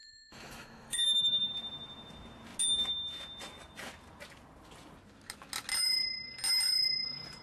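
A bicycle bell rung again and again. There is a ding right at the start, a rattling trill about a second in, and a single sharp ding, the loudest, near three seconds. Two more trills follow around six and seven seconds, each ringing on and fading, with light clicks and rustling between the rings.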